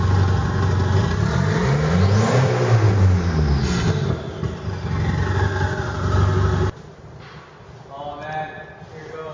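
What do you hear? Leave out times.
Turbocharged Volvo 740 red-block four-cylinder running with an open downpipe and no muffler, very loud.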